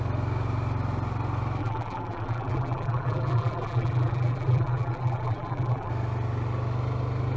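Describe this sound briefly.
ATV engine running steadily at low speed, heard from on the machine, with an even low hum throughout.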